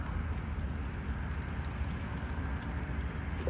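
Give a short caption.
Steady low rumble and rushing noise of a car ride heard from inside the cabin: road and engine noise with no break.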